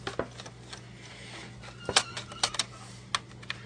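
Scattered light clicks and ticks of a small screwdriver turning out the screws of an HP EliteBook 8540p laptop's plastic bottom case, with a sharper click near the end.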